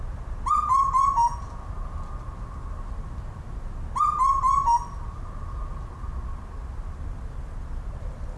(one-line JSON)
{"title": "안마산에서 올빼미의 방송 Night Owl broadcast on Ahnma-san", "date": "2019-06-01", "description": "A rather strong, undeterred night bird (Owl?)...very close to a built up area in Chuncheon...broadcasting from the same general area every night for 1 week now (since Friday May 31st)...a nice echo can be heard returning from the surrounding apartment blocks...", "latitude": "37.85", "longitude": "127.75", "altitude": "127", "timezone": "GMT+1"}